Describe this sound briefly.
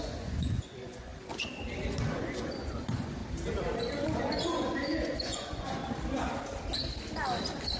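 A basketball bouncing on a gym court during a game: irregular, scattered thuds, with spectators' voices chattering underneath.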